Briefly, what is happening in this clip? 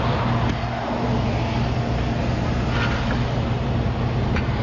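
Freeway traffic rushing past.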